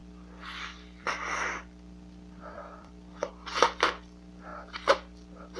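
Two breathy rushes of air through the lips, then about half a dozen sharp, wet mouth clicks and smacks from a mouth working a wad of bubble gum.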